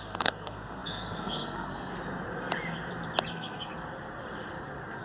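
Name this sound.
songbird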